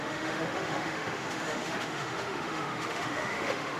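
Steady street traffic noise with a faint whine sliding slowly down in pitch, under background voices.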